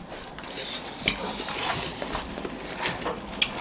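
People eating chowmein noodles with forks: scattered small clicks of metal forks against plates, with soft slurping of noodles.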